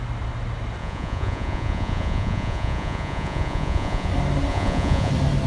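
ScotRail electric multiple unit running into the platform and passing close by: a steady low rumble of wheels on rail with a whine of several tones from the traction equipment, growing louder as it draws level, and two knocks about two-thirds of the way in.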